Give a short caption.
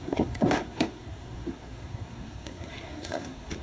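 A kitten's paws and claws pattering and scuffling on a hard tile floor as it bats a toy mouse.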